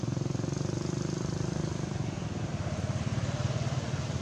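An engine running steadily with a low, rapid, even pulsing.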